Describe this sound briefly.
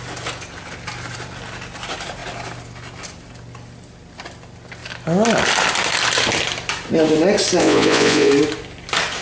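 A small plastic bag of sliced almonds crinkles in the hand in quick, irregular rustles as the almonds are shaken out and sprinkled onto a cake.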